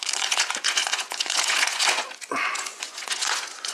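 Paper packaging crumpled and rustled by hand while a small mailed package is unwrapped, with irregular crackles and sharp clicks throughout.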